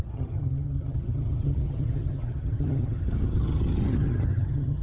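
A motorcycle passing close by, its engine swelling to its loudest about four seconds in. Underneath is a heavy low rumble of wind buffeting the microphone.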